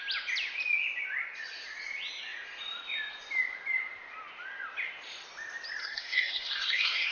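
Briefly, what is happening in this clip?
Several songbirds singing and calling over one another.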